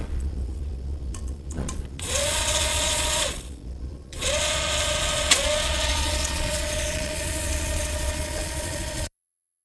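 goBILDA 6,000 RPM motor spinning the two friction-coupled wheels of a paper-airplane launcher: a whine that rises as it spins up, runs about a second and winds down, then spins up again about halfway through. On the second run there is a sharp click about five and a half seconds in, and the whine runs steadily until it cuts off abruptly near the end.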